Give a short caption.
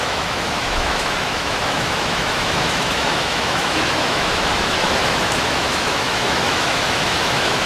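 Steady rain falling on a swimming pool and its surroundings: an even hiss, with a few separate drop ticks here and there.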